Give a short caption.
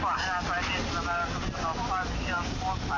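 A steady low engine drone runs throughout, the kind of motor noise that fills a fire scene, with indistinct voices talking over it.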